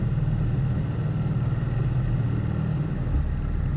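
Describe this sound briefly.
Outboard motor running steadily under way, pushing a small skiff across the water with a constant engine drone.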